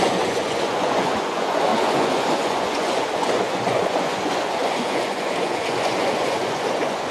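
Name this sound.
sea water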